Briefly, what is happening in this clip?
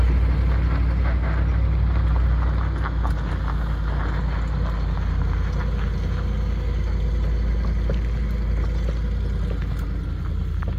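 1978 Chevrolet C65 grain truck's engine running, a steady low drone.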